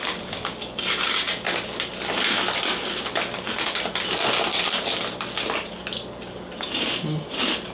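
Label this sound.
snack bag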